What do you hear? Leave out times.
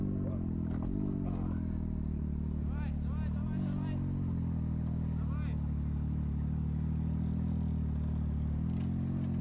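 Side-by-side UTV engine running at low speed as the vehicle crawls over a rough trail, its pitch rising and falling with the throttle several times.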